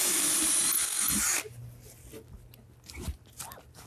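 Power drill boring a pilot hole through plywood, running at full speed for about a second and a half and then stopping, followed by a few faint knocks.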